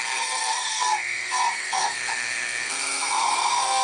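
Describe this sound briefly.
Dremel rotary tool running on its low setting with a heavy-duty cut-off wheel, grinding into the metal tip of a hex wrench.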